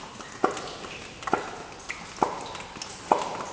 Differdange, Luxembourg - Rhythmic rain
Rhythmic rain in an underground mine, which access is very difficult.